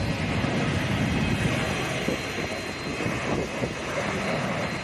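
Jet airliner engines, a steady rushing noise with a faint thin high whine.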